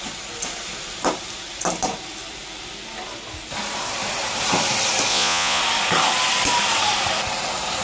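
Okra, tomato and onion pieces sizzling as they fry in a steel kadai, with a few clinks and scrapes of a spatula against the pan as they are stirred. The sizzle grows louder about three and a half seconds in.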